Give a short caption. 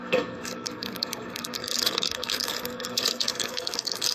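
A Pokémon booster pack's foil wrapper being torn open and crinkled by hand.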